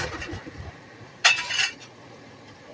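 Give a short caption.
Kitchen clatter: dishes and utensils knocked and set down at the counter and sink in several separate bursts.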